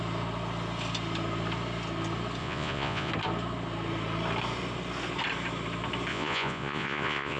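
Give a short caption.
JCB 3DX backhoe loader's diesel engine running steadily under load while the backhoe works. Bursts of clatter and scraping come from the bucket digging into stony soil and dumping it into the trolley, several times.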